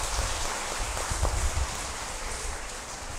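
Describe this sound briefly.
A congregation applauding.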